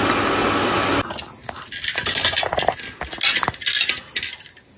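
Steady hiss from a wok of curry simmering on an induction cooktop, cut off after about a second; then a metal spoon clinking and scraping as cooked rice is served from a steel pressure cooker onto a steel plate.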